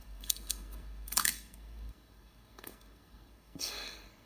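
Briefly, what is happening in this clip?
Plastic squeeze bottle of spicy mayo being opened and squeezed. A few light plastic clicks come as the small tip cap is pulled off.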